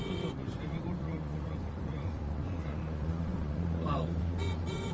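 Car driving along a road, heard from inside the cabin: a steady low hum of engine and tyre noise.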